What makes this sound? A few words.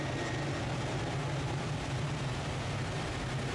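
jet engine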